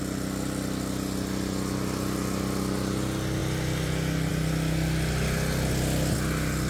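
Small gasoline engine of an early-entry concrete saw running steadily at an even speed.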